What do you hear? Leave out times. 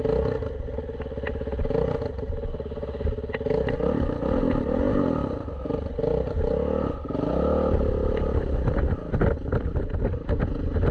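Dirt bike engine running under changing throttle while riding a track, with frequent clatter and knocks throughout.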